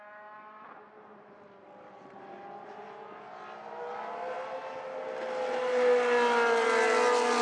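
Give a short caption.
1980 Ligier JS11 Formula 1 car's Ford Cosworth V8 running at racing speed, its note rising and falling in pitch again and again.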